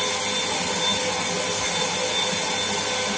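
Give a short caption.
Black+Decker HVLP400 electric paint spray gun running steadily, its turbine giving a constant whine and rush of air while it sprays paint.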